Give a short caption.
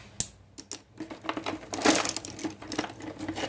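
Slate pencils clicking and clattering against one another as a hand picks through a cardboard box full of them: scattered single light clicks.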